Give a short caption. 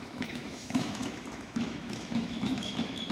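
Children's voices calling and shouting in a gymnasium, in several spells, over the repeated thuds of a soccer ball being kicked and bouncing on a wooden gym floor.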